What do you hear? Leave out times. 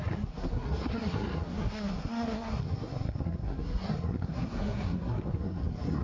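Multirotor drone's electric motors and propellers buzzing steadily, heard from the drone's own camera.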